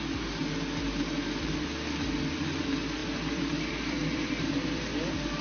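Shell-on prawns sizzling in a frying pan over a gas flame, over a steady low hum.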